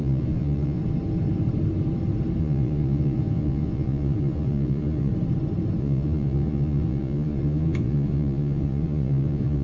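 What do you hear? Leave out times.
Steady deep roar of a Boeing 777-300ER's GE90-115B engines and airflow, heard inside the cabin at a window beside the engine while the airliner climbs.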